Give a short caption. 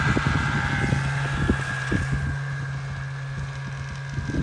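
Snowmobile engine running as the sled approaches, growing steadily louder.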